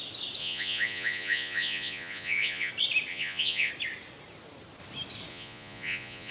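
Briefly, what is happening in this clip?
Small birds chirping and trilling in quick, varied phrases.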